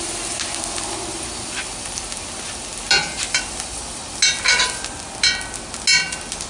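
Oil sizzling quietly in a cast iron skillet with a sprig of rosemary. In the second half, metal tongs clink and scrape against the pan about eight times, each with a short ring.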